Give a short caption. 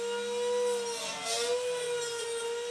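CNC router spindle (a wood router) whining steadily at high speed as the cutter mills wood, its pitch wavering slightly with the cutting load.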